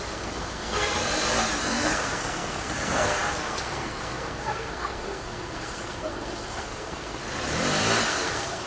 Rue de La Jonquiere, Paris - Le Voltigeur Cafe
Sitting outside the cafe, DR40 resting on an ash tray, with the on-board mics capturing the bustle of people passing.
Paris, France, 22 May 2019